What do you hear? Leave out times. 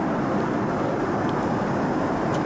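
Steady cabin noise of a Boeing 777-300ER in flight: the even rush of engines and air past the fuselage.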